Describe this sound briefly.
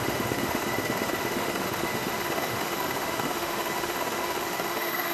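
Helicopter running, heard from aboard: a steady drone with a constant whine.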